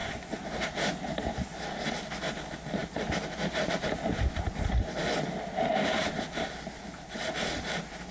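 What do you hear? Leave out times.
FURminator deshedding tool raking through a fluffy Welsh corgi's long coat in repeated short, scratchy strokes as loose undercoat comes away.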